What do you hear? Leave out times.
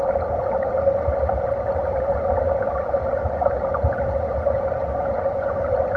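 Stream water flowing, heard underwater: a steady, muffled rush with a low rumble beneath and a few faint ticks.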